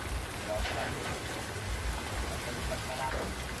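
Steady rain falling, an even hiss throughout.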